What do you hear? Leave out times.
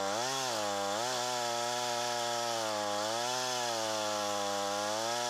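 Gas chainsaw running at full throttle while cutting into a sawn log, its engine note wavering up and down as the chain loads in the cut.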